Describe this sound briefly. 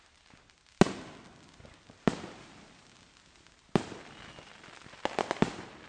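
Fireworks going off: a string of sharp, irregularly spaced bangs from aerial shells bursting.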